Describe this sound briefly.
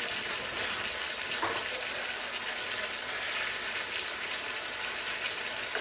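Tomato and vegetable sauce sizzling in a frying pan: a steady hiss dotted with small crackles and pops.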